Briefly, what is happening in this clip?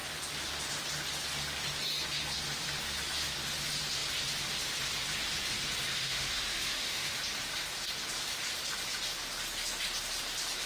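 Steady rain falling on grass and leaves.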